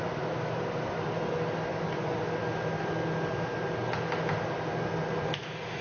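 Fadal 3016 vertical machining centre running under power, a steady mechanical hum with a faint high whine. A few light clicks come about two-thirds of the way through, and a short knock near the end.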